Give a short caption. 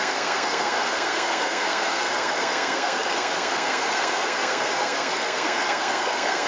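Water pouring over a low river weir: a loud, steady rush of falling water.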